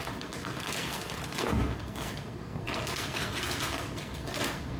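Clear plastic packaging bag crinkling and rustling as the boxed unit wrapped in it is handled and lifted out of its foam packing, with one soft thump a little under two seconds in and a short lull just after.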